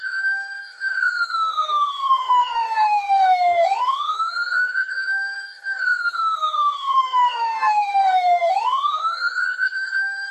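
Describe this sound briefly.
Fire truck siren wailing: a loud rising and falling tone that climbs quickly, holds briefly at the top and slides down slowly.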